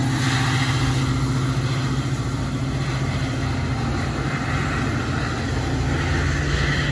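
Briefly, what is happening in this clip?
NJ Transit GP40PH-2B diesel locomotive pushing a Comet V passenger set away from the platform. Its engine drone and wheel noise fade slowly and steadily as the train recedes.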